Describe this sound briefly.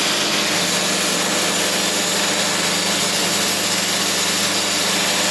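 Wood-Mizer LT70 Super Wide bandsaw mill running steadily, its engine and band blade sawing through a sassafras cant.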